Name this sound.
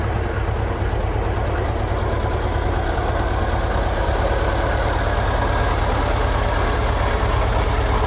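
van engine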